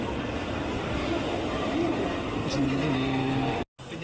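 Busy shopping-mall ambience while riding an escalator: a steady din of background voices and machinery, with a low steady hum near the end.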